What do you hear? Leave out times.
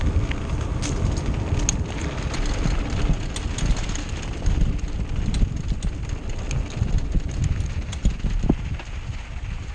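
Diamondback Hook mountain bike rolling fast down a dirt and sand trail: constant wind buffeting on the camera microphone under the crunch of the tyres, with scattered ticks and rattles from the bike over the rough ground.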